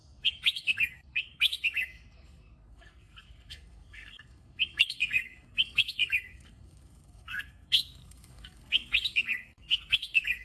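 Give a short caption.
Red-whiskered bulbul singing.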